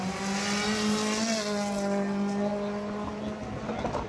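Race car engine held at steady high revs, a strong even note that steps down slightly in pitch about one and a half seconds in.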